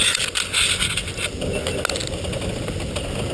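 Skis and poles on packed snow: a low, steady scraping hiss with a few sharp clicks, the loudest about two seconds in.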